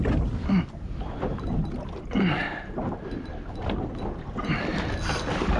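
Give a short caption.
Wind on the microphone and water sloshing around a small boat's hull, with a few louder splashes as a hooked yellowtail kingfish thrashes at the surface beside the boat.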